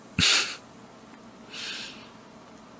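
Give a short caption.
A man's short breathy exhales.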